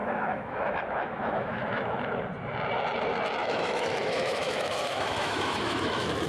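Eurofighter Typhoon's twin EJ200 turbofan jet engines in a low fly-by, a loud steady rush of jet thrust. The noise fills out and grows louder about two and a half seconds in as the jet comes nearer.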